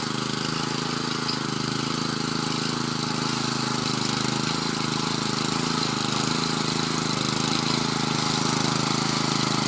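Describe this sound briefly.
Vari two-wheel walking tractor's engine running steadily while it pulls a tine cultivator through loose garden soil, growing louder as the machine comes closer.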